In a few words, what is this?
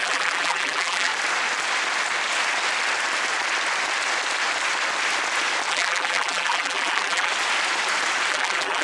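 audience applause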